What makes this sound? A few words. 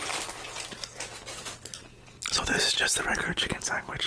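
paper wrapper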